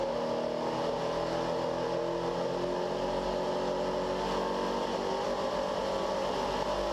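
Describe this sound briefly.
Twelve-rotor Wankel rotary engine running on an engine dyno in a low-power test, held to about 2000 rpm because its carburettor cannot flow enough fuel for more.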